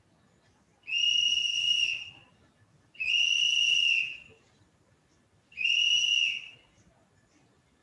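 Three steady, high-pitched whistle tones, each about a second long, with a slight hiss around each and short gaps between them.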